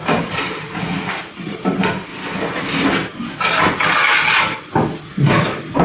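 Metal baking trays of prosphora clanking and scraping against the floor of a wood-fired oven as they are loaded in, a string of irregular knocks. Near the end a louder knocking starts: the monastery's wooden talanto being struck for the start of the Liturgy.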